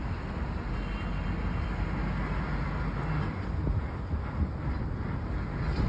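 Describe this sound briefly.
Steady engine and road noise heard from inside a moving vehicle.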